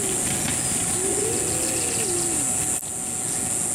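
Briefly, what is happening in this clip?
Footsteps and a kick scooter's small wheels crunching and rolling over a gravel road.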